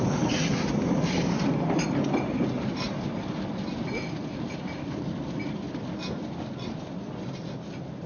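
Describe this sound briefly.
Small 1895 Krauss narrow-gauge steam locomotive pulling away: steam hissing and exhaust beats with the clatter of its wheels on the rails, fading steadily as it draws off.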